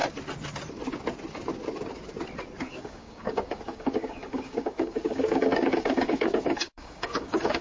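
Rapid small clicks and metallic rattles from screwdriver work and sheet-metal engine tinware being fitted onto an air-cooled VW Beetle engine, with a denser burst of clatter near the end that breaks off suddenly.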